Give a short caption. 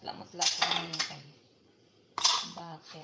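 Kitchen utensils clinking against pots and dishes at the stove.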